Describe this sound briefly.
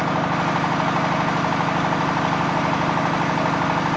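XY-1A core drilling rig's engine running steadily at idle, with a fast, even pulsing beat.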